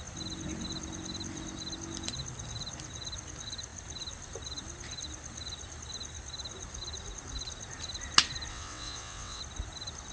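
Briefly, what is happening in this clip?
Night campsite ambience.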